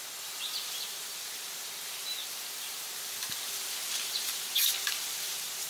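Small metal clicks from a red canister camping stove being handled in gloved hands as its folding pot supports are opened out: a few faint ticks, then a sharp double click about three-quarters of the way in, over a faint steady hiss.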